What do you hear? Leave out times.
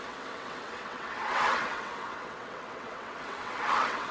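Steady road noise inside a moving car's cabin, with five short whooshes from vehicles passing in the other lane.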